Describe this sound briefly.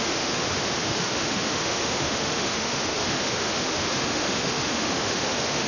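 Iguazu Falls: a steady, loud rush of water pouring over the falls, an even hiss with no breaks.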